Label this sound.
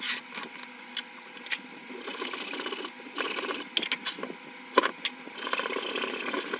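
hacksaw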